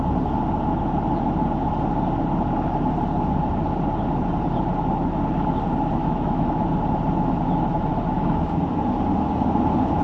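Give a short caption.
A car driving: steady engine and tyre road noise with a constant hum.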